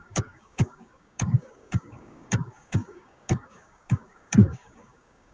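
Computer mouse button clicking again and again, about two clicks a second and unevenly spaced, as pen strokes are drawn on screen.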